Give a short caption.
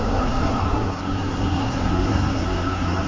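TaoTao TBR7 motorcycle's single-cylinder engine running under way.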